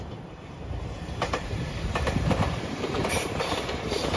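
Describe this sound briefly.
JR Shikoku 8000 series electric limited express train (the Shiokaze Anpanman train) passing close by, its wheels clicking over rail joints.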